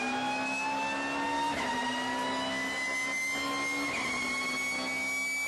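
Race car's straight-cut gearbox whining loudly over the engine, heard from inside the cockpit. The whine climbs steadily in pitch as the car accelerates, with small breaks about one and a half and three and a half seconds in.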